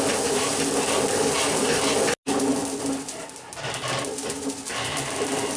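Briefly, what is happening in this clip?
Wimshurst machine running, a steady whir with a fine sizzling crackle from the high-voltage discharge driving a small electrostatic rotor.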